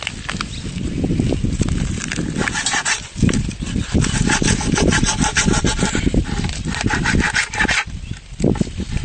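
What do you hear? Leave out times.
Knife blade cutting and scraping a raw chicken on a wooden plank: a rapid run of rough strokes and knocks on the wood.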